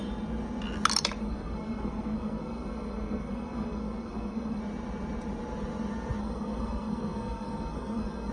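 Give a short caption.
Induction annealer for brass cartridge cases running through its cycle.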